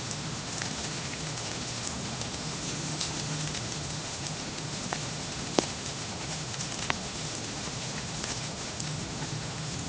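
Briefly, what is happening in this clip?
Wet snow falling and dripping: a steady soft hiss with scattered drops ticking on leaves and wet pavement.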